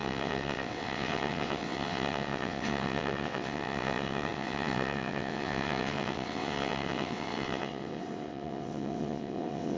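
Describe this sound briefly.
Japanese freight container train passing a level crossing.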